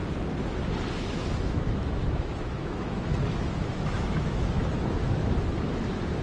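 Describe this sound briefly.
Ocean surf washing over black volcanic rocks, swelling and easing now and then, with wind buffeting the microphone in a steady low rumble.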